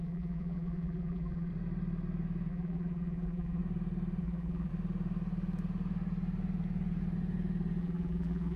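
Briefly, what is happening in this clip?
Porsche 718 Cayman GT4's 4.0-litre naturally aspirated flat-six idling steadily through an Akrapovic link pipe and Evolution exhaust.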